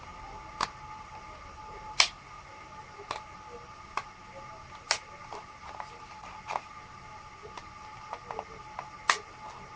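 Sharp plastic clicks at uneven intervals, about a second or two apart, as the trigger and switches of an Einhell TE-HD 18 Li cordless hammer drill are worked by hand. No battery is fitted, so the motor does not run.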